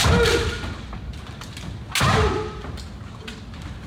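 Kendo sparring: drawn-out kiai shouts with sharp strikes and stamping footwork on the wooden floor, ringing in a large hall. Two loud bursts, one at the start and one about two seconds in, each with a shout that fades.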